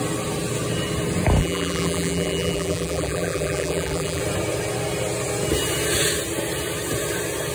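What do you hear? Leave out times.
Shop vac running steadily, its hose sucking up the standing water left around the washer's drain-pump filter housing.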